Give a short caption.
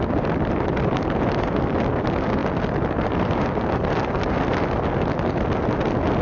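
Steady wind rushing over the microphone together with the road and engine noise of a moving vehicle at speed.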